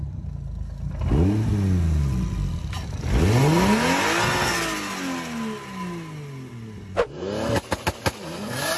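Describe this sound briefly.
A Toyota 2JZ straight-six, swapped into a Subaru WRX STI, revving hard in about three rising-and-falling blips. After a few sharp clicks it is held at high revs through a burnout, its steady note wavering over the noise of the spinning tyres.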